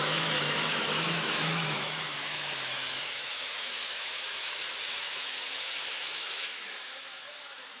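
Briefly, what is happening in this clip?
John Deere 7830 super farm pulling tractor's turbocharged diesel engine running flat out as it drags the sled, its pitch wavering.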